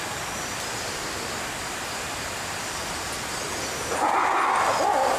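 Black-and-white ruffed lemur between bouts of loud calling. For most of the time there is only steady background hiss. About four seconds in comes a rough, noisy sound lasting about a second, then one short, sharp call just before the end.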